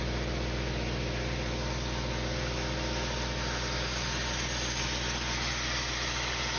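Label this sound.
tractor engine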